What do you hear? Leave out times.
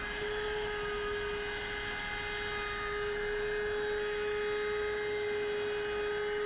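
Handheld 12-volt car vacuum cleaner (a combined vacuum and tyre inflator) running with a steady high whine as it is worked over a floor mat.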